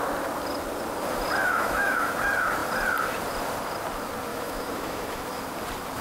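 A bird calls four times in quick succession about one and a half seconds in, over quiet outdoor background with faint insect buzzing.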